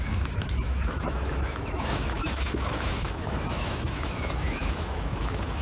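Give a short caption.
Footsteps and scuffing on a dirt woodland path from a walker and two dogs on leads, with clicks and rustle from a hand-held phone.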